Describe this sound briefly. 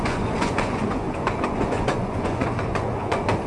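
Narrow-gauge passenger train running, heard from a coach window: a steady rumble with rapid clickety-clack of wheels over the rail joints.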